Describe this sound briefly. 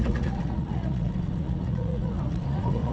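Interior sound of a 2009 MAN 18.310 HOCL-NL city bus under way.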